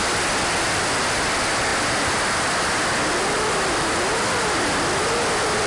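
Steady rush of airflow and turbine noise picked up by the onboard camera of an RC jet in flight, powered by a Swiwin SW60 turbine. A faint tone wavers up and down in pitch past the middle, then holds steady.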